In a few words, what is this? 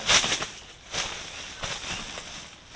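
plastic bag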